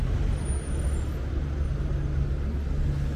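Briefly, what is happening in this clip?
City street traffic: a steady low drone of vehicle engines running close by, with road noise.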